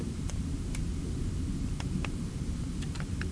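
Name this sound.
porcupine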